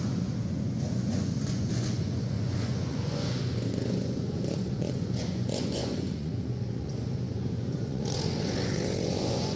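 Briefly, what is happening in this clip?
Several sport ATVs (quads) racing around an indoor dirt track, their engines revving up and down again and again as the machines pass and accelerate out of the turns, with an overlapping drone from the quads further around the track.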